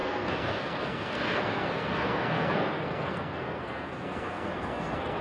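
Jet engines of a Japan Airlines Boeing 787-8 Dreamliner climbing away overhead at high thrust during a go-around, a loud, steady rushing noise.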